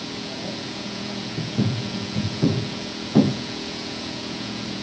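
Dull knocks as a freshly cast aluminium ring is handled and set down on a sand mould box: three low thuds, the loudest a little over three seconds in. A steady hum runs underneath.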